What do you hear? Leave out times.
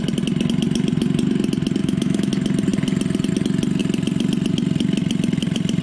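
Homelite 25cc two-stroke trimmer engine, converted to drive a propeller for an RC air boat, running at a low, chunky idle.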